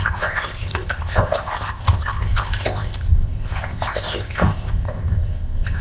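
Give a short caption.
Water splashing and pouring in a sink basin as a hand scoops it over a bathing baby monkey, in irregular splashes.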